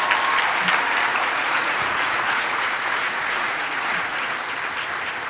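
Audience applauding, a steady patter of many hands that slowly dies down.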